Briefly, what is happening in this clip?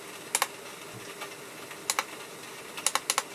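Plastic menu buttons on the KOORUI 22N1 monitor being pressed one at a time to step through its on-screen settings menu.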